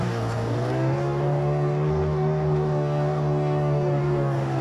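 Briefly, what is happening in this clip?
Polaris RZR side-by-side's engine running as it drives a dirt track.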